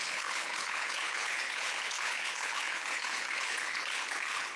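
Applause from many people in a parliament chamber, a steady crackle of clapping hands that fades out near the end.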